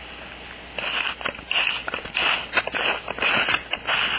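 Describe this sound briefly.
Handling noise from a handheld camera being adjusted.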